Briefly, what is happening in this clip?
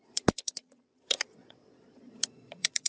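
Sharp metallic taps and knocks of a small hammer driving a flat-blade screwdriver into an old wooden knife handle, splitting the wood off the rusty tang.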